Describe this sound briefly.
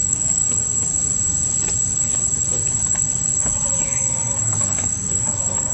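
A steady high-pitched insect drone over a low background rumble, with a few short high chirps scattered through.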